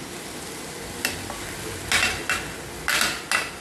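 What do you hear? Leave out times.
Chopped plantain stem masala sizzling in a steel pan while a metal spoon stirs and scrapes it, with repeated sharp clicks of the spoon against the pan. The masala is just starting to catch on the pan bottom.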